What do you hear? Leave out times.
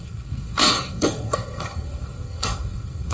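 A few sharp small metal clicks from a hurricane oil lantern's wick-adjuster knob being turned to lower the flame.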